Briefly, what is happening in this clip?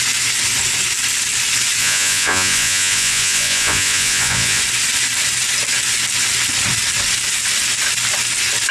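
Clams and crab pieces frying in a nonstick pan, a faint steady sizzle with a few short clicks and pops scattered through it.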